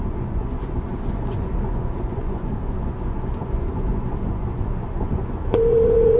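Steady tyre and road noise inside the cabin of a Tesla Model 3 Performance cruising at about 60 mph. Near the end, a steady phone ringback tone starts over the car's speakers as a hands-free call dials out.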